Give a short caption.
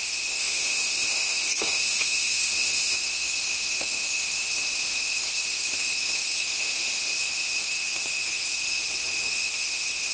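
Steady, shrill chorus of insects droning at several pitches at once.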